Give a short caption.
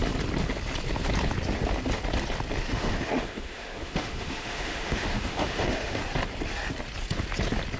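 YT Capra Core 3 MX mountain bike descending a rough trail: wind buffeting the microphone over the rolling of the tyres on dirt and rock, with scattered knocks and rattles from the bike.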